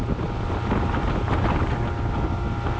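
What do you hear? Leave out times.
Motorboat engine running at a steady speed under way, with heavy wind buffeting the microphone.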